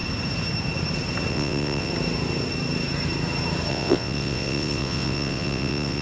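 Steady low rumble with a constant high-pitched whine over it, broken by two short squeaks falling in pitch, one about three and a half seconds in and one at the end.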